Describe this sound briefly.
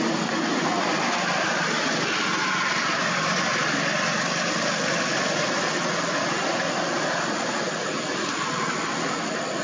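Road traffic passing by.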